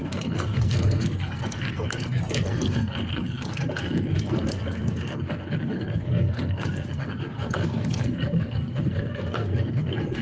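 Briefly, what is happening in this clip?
A small boat at sea with a steady low rumble of water and wind around the hull. Water slaps against the side, and there are a few light knocks as the fishing line and rig are handled.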